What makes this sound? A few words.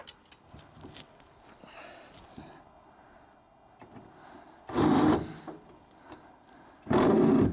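tool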